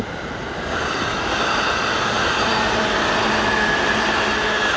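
JR East E531 series electric train running past: steady wheel-on-rail rumble that grows louder about a second in as the cars come alongside.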